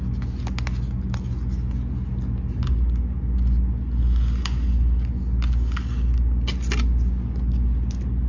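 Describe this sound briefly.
A plastic card scraper drawn in several short strokes across a steel nail-stamping plate, scraping off excess polish, over a steady low hum.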